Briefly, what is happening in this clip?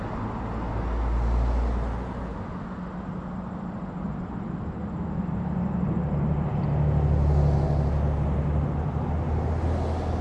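Road traffic.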